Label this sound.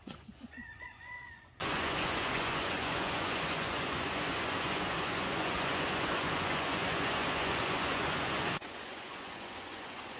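power saw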